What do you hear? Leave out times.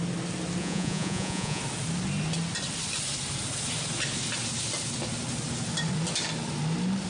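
Shrimp and string beans frying in a wok.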